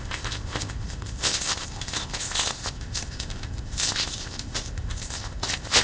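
Crinkling of a foil trading-card pack wrapper and rustling of hockey cards being handled and flipped through by hand, in irregular short bursts.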